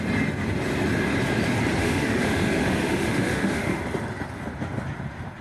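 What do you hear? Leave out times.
Loaded freight train of open gondola wagons rolling past close by, its wheels running over the rails.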